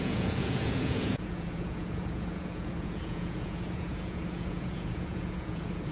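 Steady outdoor background noise, a hiss over a low hum. About a second in it drops abruptly to a quieter, duller hum.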